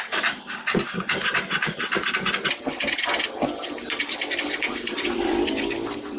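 Kitchen knife rapidly chopping fresh coriander on a plastic cutting board, the blade tapping down several times a second.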